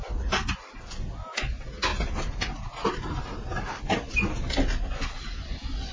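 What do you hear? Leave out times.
Sheet-metal floor panel scraping and rattling as it is worked through a hand-cranked bead roller.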